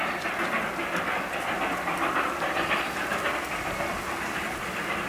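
Darjeeling Himalayan Railway 0-4-0 saddle-tank steam locomotive working its train far across the valley, heard as an even noise without a clear beat.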